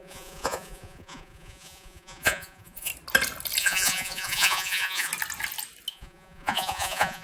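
Water poured from a glass cup into a small metal saucepan over eggs, in two pours, the second starting about six and a half seconds in. Before the pouring, a few light knocks as the eggs are set in the pan.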